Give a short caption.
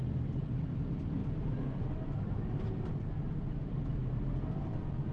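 Kubota 7060 tractor's diesel engine running steadily at working speed, driving an 80-inch Pronovost snowblower, a loud even low drone with no letup.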